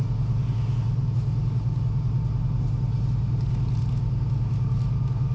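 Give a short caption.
Joetsu Shinkansen train running at speed, heard from inside the passenger cabin: a steady, loud low rumble.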